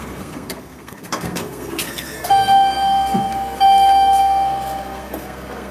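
Elevator arrival chime sounding twice, two long steady dings of the same pitch, as the elevator doors slide open.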